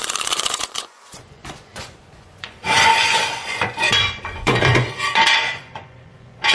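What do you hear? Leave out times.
Steel hydraulic floor jack being pumped, its handle and lifting arm clicking and knocking.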